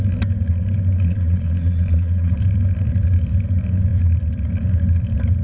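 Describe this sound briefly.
Wind buffeting the microphone of a handlebar-mounted camera on a moving bicycle, a steady low rumble.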